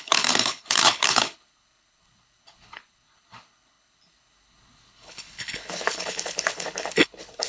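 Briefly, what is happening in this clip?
The plastic body of a Hitachi CV-7405 Stowaway cylinder vacuum cleaner is handled while switched off, as it is opened and its dusty filter is pulled out. Rustling and scraping of plastic and the dust filter come in several spells.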